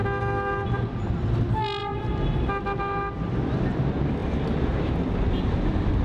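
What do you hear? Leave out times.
A Ramleh-line tram running past close by in heavy street traffic.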